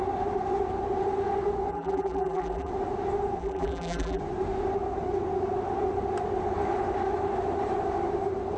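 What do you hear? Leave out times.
Seoul Subway Line 2 train running at a steady speed, heard from inside the car: a low rumble with a held two-note hum and a few faint clicks.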